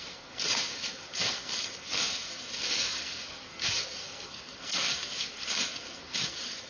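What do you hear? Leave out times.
A few sharp cracks.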